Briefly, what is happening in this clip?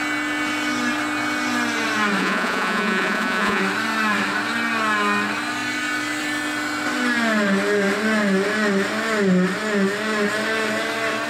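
Electric oscillating cast saw running with a steady whine, its pitch dipping again and again as the blade is pressed into the fibreglass cast and cutting it open.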